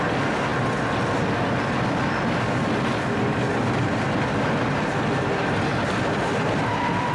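Vintage tram in motion, heard from inside its wooden passenger car: steady running noise of steel wheels on the rails with the body rattling, and a thin wheel squeal near the end.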